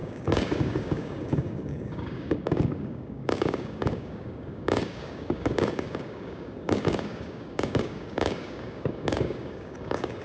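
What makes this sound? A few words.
fireworks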